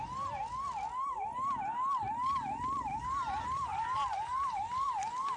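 Emergency vehicle siren in a fast yelp, its pitch rising and falling about twice a second, loud and steady, over a low background noise.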